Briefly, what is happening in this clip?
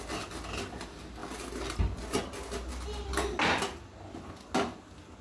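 Wheel-type sandwich cutter rolled back and forth through crisp grilled bread on a plastic cutting board, giving a run of crunchy, rasping crackles.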